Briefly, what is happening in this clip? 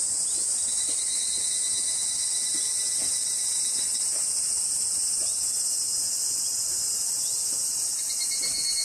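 Cicadas singing in the tree canopy: a loud, steady high-pitched chorus.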